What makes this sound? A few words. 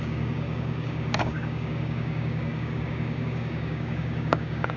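door handle pin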